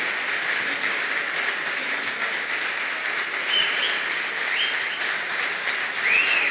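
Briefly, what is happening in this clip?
Audience applauding steadily.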